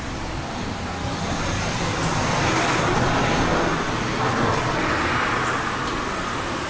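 Road traffic: cars passing by, the tyre noise swelling as one goes past about two and a half seconds in and another a little later, over a steady low rumble.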